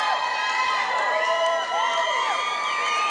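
Concert audience cheering and screaming, with many high voices overlapping in rising and falling shouts at a steady, loud level.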